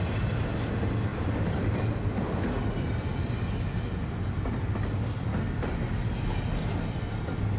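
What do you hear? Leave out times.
Double-stack intermodal freight cars rolling past close by: a steady, loud rumble of steel wheels on rail with a few clacks over the rail joints.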